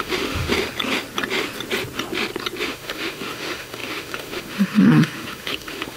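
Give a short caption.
Two people chewing and crunching dense Bakers Eet-Sum-Mor shortbread biscuits close to the microphone, a steady run of faint crunches.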